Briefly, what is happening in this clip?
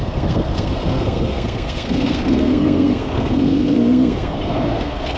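Beta enduro motorcycle engine revving up and down over and over as the bike is ridden on a rough dirt trail, the throttle opened and shut in short bursts. Occasional sharp knocks from the bike over rocks.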